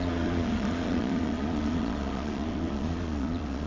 Soundscapes > Nature
A recording of a small boat passing by on a canal.
ambience, recording, Field, boat, canal, small